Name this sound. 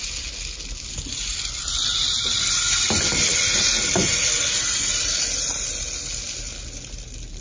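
rain stick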